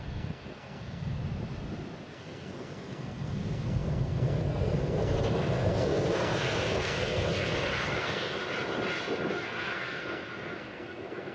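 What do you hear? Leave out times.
Embraer E195-E2 airliner's twin Pratt & Whitney PW1900G geared turbofans at takeoff power during the takeoff roll.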